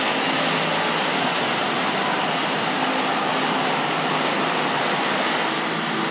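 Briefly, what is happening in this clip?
New York City subway train on an elevated steel line.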